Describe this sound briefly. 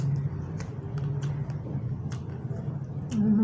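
Close-up eating sounds: scattered short clicks and smacks of mouth and fingers as rice is mixed by hand and eaten, over a steady low hum.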